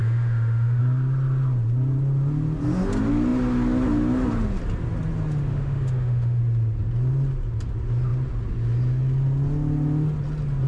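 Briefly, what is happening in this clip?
Honda Civic's B20 VTEC inline-four, heard from inside the cabin, revving up and down over and over as the car is driven hard, the pitch climbing under acceleration and dropping sharply at gear changes and lifts off the throttle.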